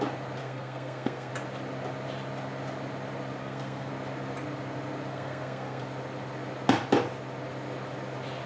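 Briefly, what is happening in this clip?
Kitchen bowl and utensils clinking and knocking on the counter while food is mixed and handled.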